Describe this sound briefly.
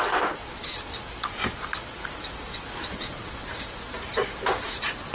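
Light clicks and knocks from a metal baking tray of dough being handled, set on a counter beside a dough proofer.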